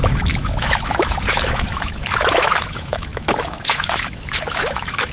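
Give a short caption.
Irregular splashing, sloshing and squelching of hands and bare feet moving through shallow muddy water and wet mud.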